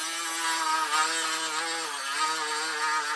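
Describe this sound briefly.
Cordless Dremel rotary tool with a small cutting disc grinding into the steel weld on a Harley-Davidson Street 750 muffler's end cap, to cut out the exhaust baffle. Its whine sags and wavers under load over a harsh grinding hiss.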